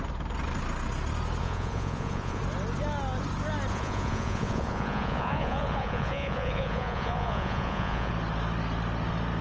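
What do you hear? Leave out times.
Deutz D 6006 tractor's air-cooled four-cylinder diesel running steadily under way, with the PTO engaged driving a Vicon seed spreader.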